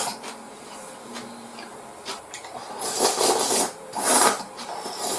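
Slurping ramen: a couple of noodle slurps at the start, then a run of slurps of broth from the lifted bowl beginning about three seconds in.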